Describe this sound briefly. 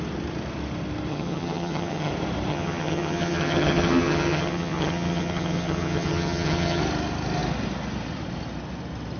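Several go-kart engines running as karts lap the track.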